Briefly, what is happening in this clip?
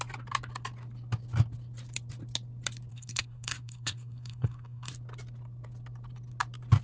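LEGO pieces clicking and tapping as plastic bricks, plates and wheels are pressed together and picked from a loose pile on a hard table: many small, irregular clicks over a steady low hum.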